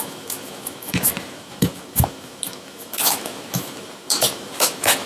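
Scattered soft clicks and taps of oracle cards and a paperback guidebook being handled on a tabletop, about a dozen small sounds with near silence between them.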